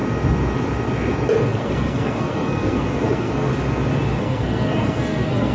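Steady low rumbling background noise, with a single short knock about a second in as the serving ladle strikes the cooking pot.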